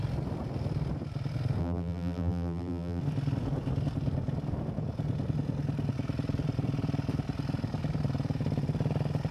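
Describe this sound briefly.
Kawasaki dirt bike engine held at low, steady revs while the bike is worked slowly over a row of half-buried tyres.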